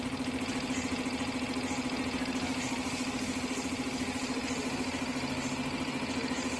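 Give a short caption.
Two-cylinder V-type piston air compressor with a 3 HP single-phase electric motor running steadily, with a constant hum.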